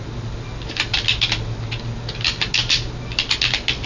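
Computer keyboard keys being typed in three quick bursts of clicks, over a low steady hum.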